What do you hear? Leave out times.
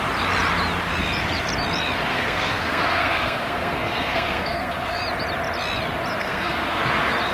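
Boeing 787-9 jet engines running at low taxi power: a steady rushing hum with a faint whine.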